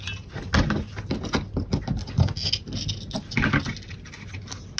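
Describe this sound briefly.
Scattered small plastic clicks, taps and scrapes from a Logitech M185 mouse's opened shell and internals being handled and worked with tweezers, with a few louder clicks spread through.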